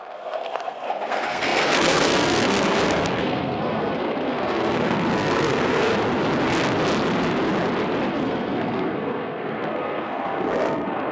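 Saab JAS 39 Gripen's single jet engine at high power in a display pass: a loud rushing jet noise that swells about one and a half seconds in, with brief crackles, then wavers as the jet moves away.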